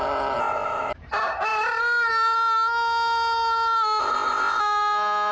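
Rooster crowing: one crow breaks off about a second in, then a long drawn-out crow holds a steady note for several seconds.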